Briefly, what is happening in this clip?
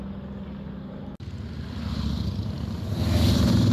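A motor vehicle approaching on a wet road.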